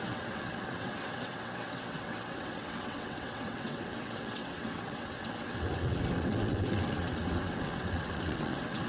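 Steady hiss of heavy thunderstorm rain. A low rumble of thunder swells about five and a half seconds in and fades over the next couple of seconds.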